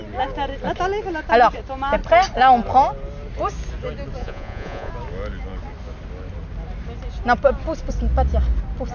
Brussels, Place de Moscou, Real Democracy Now Camp
The lawn becomes a garden.
Saint-Gilles, Belgium, 2 June 2011